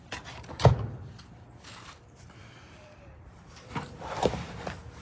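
Light handling knocks of a butter knife and a burger bun on a cutting board: a sharp tap about a second in and a few softer knocks around four seconds in.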